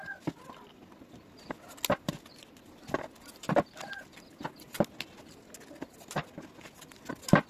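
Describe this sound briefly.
Irregular sharp clicks and crackles of plastic bottle caps wrapped in black electrical tape being handled and pressed.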